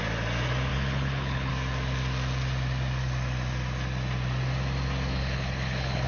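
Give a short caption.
Caterpillar 3406E inline-six diesel of a Peterbilt 379 semi truck running.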